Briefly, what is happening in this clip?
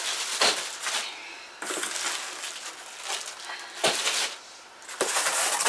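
Plastic wrapping crinkling and rustling as plastic-wrapped metal bed-frame rails and cardboard packing are handled.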